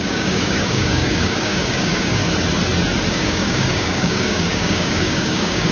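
A shower running in a tiled stall: a steady, even hiss of water spray that cuts off abruptly at the end.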